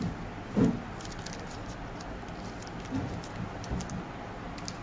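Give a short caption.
Plastic candy wrappers crinkling in scattered small clicks and crackles as fingers pick up and pinch wrapped Pulse candies.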